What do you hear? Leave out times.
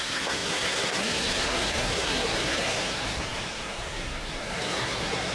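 Ocean surf washing over a rocky shore.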